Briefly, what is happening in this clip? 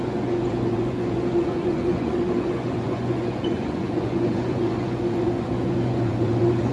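MTR Airport Express A-Train electric multiple unit behind the platform screen doors, its motors whining over a steady hum.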